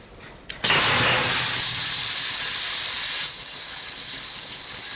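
Cashew nut peeling machine's compressed-air jets blowing: a loud, steady hiss that starts suddenly about a second in.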